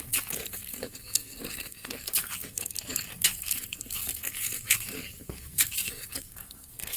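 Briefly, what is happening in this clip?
Close-miked wet chewing and squishing of saucy snow fungus (tremella) in spicy seblak, with many small clicks and crackles of the mouth and the wooden spoon against the glass dish.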